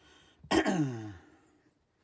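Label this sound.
throat clearing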